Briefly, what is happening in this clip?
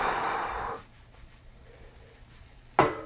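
A non-stick frying pan handled to flip a filled pancake.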